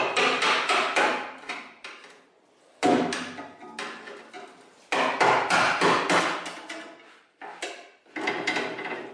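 Hammer blows on the sheet-steel wheel tub of a 1973 VW Bay Window camper, in about five quick runs of strikes with short pauses between them, as the old wheel tub is knocked and cut out.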